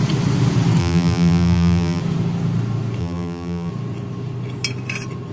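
A motor vehicle engine running close by, a steady low hum that fades away over the last few seconds. A couple of light clicks near the end, a spoon against a plate.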